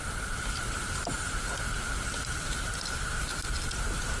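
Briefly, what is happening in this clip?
Scattered light clicks and rattles of handling.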